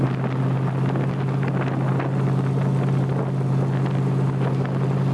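A vehicle engine droning at a steady pitch while driving at constant speed, with wind rushing over the microphone.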